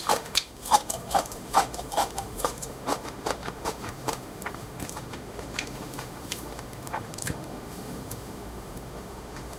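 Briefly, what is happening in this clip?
Close-miked eating of spicy instant ramen: wet chewing, biting and crunching throughout.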